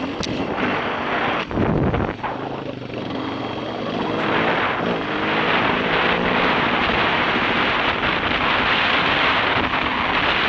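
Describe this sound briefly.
Dirt bike engine running under way on a rough dirt trail, its pitch rising and falling as the throttle opens and closes, with wind rushing over the helmet-mounted microphone.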